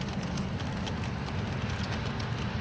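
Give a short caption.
Steady rain falling, an even hiss with a low rumble underneath.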